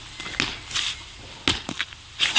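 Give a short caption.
Tai chi practitioner's feet stamping hard on packed dirt: three sharp slaps.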